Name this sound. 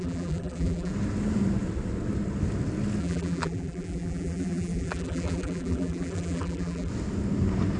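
outboard motor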